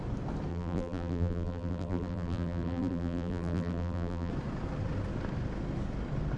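Busy city street ambience: a steady rumble of traffic with faint voices and occasional small clicks.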